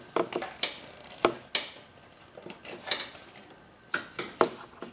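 Scattered, irregular clicks and knocks of a plastic funnel being worked into place under a lawn tractor's fuel filter, bumping against the clamped vise grips and the engine parts around it.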